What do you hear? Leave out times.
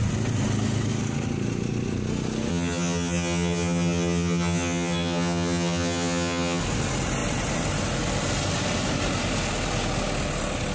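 JCB backhoe loader's diesel engine running under load as the backhoe arm works an earth bank.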